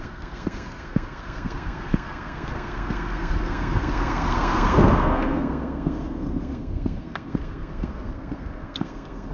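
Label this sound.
footsteps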